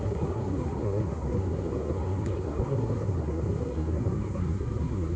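Propane burner firing into a homemade foundry furnace, a continuous low rushing noise that holds steady, with aluminium melting in the crucible inside.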